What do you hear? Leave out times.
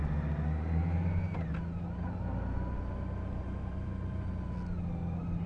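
Touring motorcycle engine running steadily at low road speed, heard from the rider's seat.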